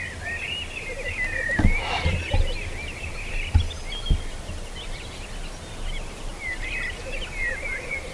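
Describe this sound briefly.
Many small birds chirping and trilling at once, a dense, continuous chorus.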